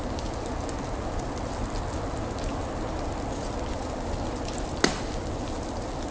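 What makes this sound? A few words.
woodpecker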